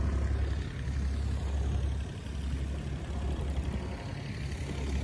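Engine of a wooden passenger boat running steadily under way: a loud low drone that swells and eases, under a rush of noise.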